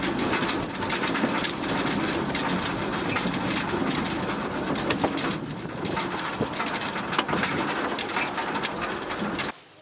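A small rail car riding down a steep mountain track: steady running noise of wheels and drive, with scattered clicks and clacks from the rails. It cuts off suddenly near the end.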